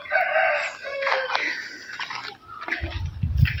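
A rooster crowing: one call about a second long at the start, then fainter sounds and a low rumble near the end.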